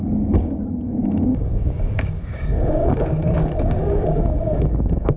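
BMX bike rolling over skatepark concrete, heard through a camera mounted on the bike itself: a steady low rumble of tyres and frame, broken by occasional sharp clicks and knocks from the bike.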